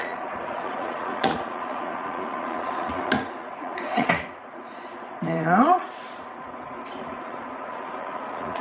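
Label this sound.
spatula stirring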